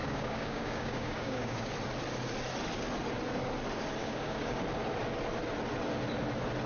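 Inside a Volvo B12M bi-articulated bus under way: the diesel engine running steadily under the cab noise, with road and body rumble and faint whining tones that come and go.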